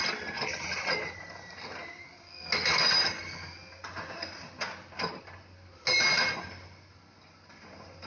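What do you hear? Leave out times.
Komatsu PC200-class hydraulic excavators working rock.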